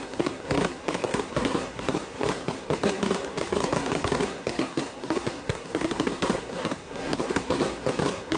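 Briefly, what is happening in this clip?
Fireworks and firecrackers going off in rapid succession.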